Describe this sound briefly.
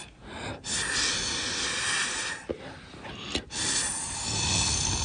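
Breath blown through a drinking straw to push wet watercolour drops across paper.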